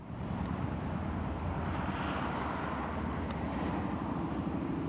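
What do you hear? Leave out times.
Motor traffic noise.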